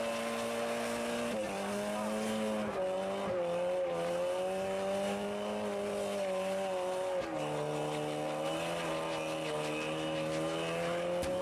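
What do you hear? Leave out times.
A car engine held at high revs while the rear tyres spin and skid through continuous donuts.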